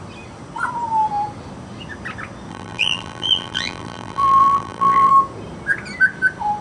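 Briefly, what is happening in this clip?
Pied butcherbird singing.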